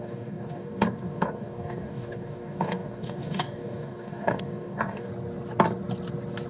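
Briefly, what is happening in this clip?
Light, irregular clicks and taps on glass canning jars as pieces of onion are dropped into them one at a time, over a steady low hum.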